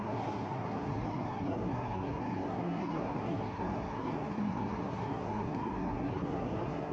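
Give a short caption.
Ankara Metro M4 train running between stations, heard from inside the car: a loud, steady rumble of wheels and running noise.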